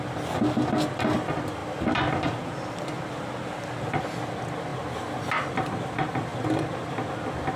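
Knife chopping through a large eggplant on a wooden board resting on a metal plate: irregular knocks and clacks of the blade striking the wood. There is a quick cluster about half a second in, with the loudest strokes about one and a half seconds in and again midway.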